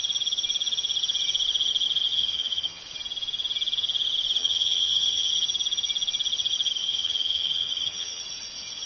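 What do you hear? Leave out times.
Chorus of trilling insects, a steady high-pitched buzz in several layered pitches that shifts abruptly in places.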